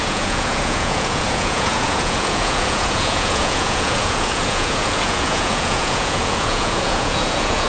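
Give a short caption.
Steady rush and splashing of water jets arcing into a swimming pool.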